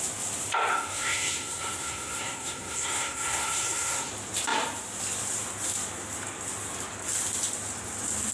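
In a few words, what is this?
water spray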